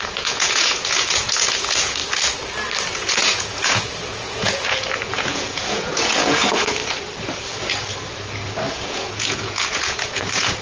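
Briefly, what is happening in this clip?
Plastic snack wrappers crinkling and crackling as they are handled, in many short irregular clicks.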